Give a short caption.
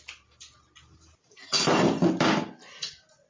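Close-up eating sounds of several people eating by hand: wet chewing, lip smacks and fingers working sticky rice and fried egg on the plates, heard as a run of small clicks.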